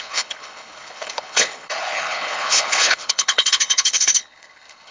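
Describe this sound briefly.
Hand work on the aluminium housing of a Porter-Cable 7724 portable band saw during reassembly. Mallet taps and clinks of small metal parts sound against the casting, along with several bursts of rapid, evenly spaced clicking.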